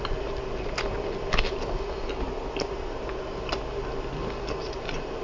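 A man chewing a mouthful of sausage with his mouth closed, with scattered faint clicks and ticks, over a steady low hum.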